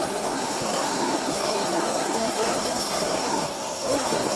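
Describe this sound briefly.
Electrolux Precision bagless upright vacuum cleaner running steadily while being pushed back and forth over a thick rug, with a steady high motor whine.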